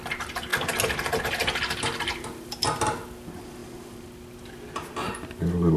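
Paintbrush stirred and swished in a small container of rinse water, clicking against its sides for about three seconds, then one more short swish.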